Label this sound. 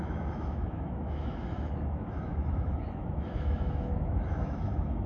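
wind and breathing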